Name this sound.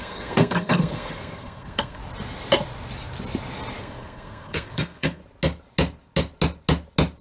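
hammer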